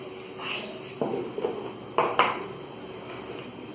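Snap-on lid of a plastic salt canister being pulled off and set down on the table: a few light plastic clicks and knocks, one about a second in and a sharper pair just after two seconds in.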